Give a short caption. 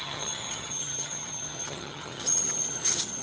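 Kawasaki Ninja ZX-6R inline-four engine with an aftermarket slip-on exhaust, idling.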